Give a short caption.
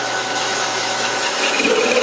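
Metal lathe running with a steady motor hum while a hand-swung ball-turning attachment feeds a carbide insert into the spinning workpiece to turn a sphere.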